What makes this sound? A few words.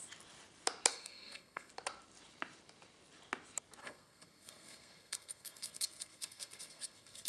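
hammer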